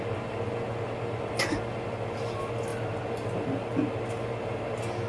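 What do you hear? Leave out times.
Pot of water boiling on an electric cooktop: a steady hiss over a constant low hum.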